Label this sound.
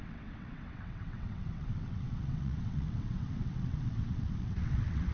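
stream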